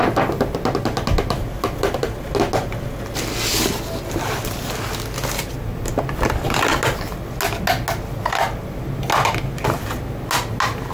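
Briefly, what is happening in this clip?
Hands handling a gift-wrapped box.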